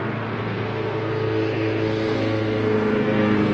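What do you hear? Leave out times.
Road traffic on a busy city street: vehicles pass close by in several swells of tyre and engine noise.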